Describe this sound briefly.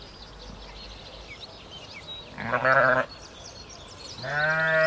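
A run of animal calls: first several loud, wavering pitched cries over a steady hiss.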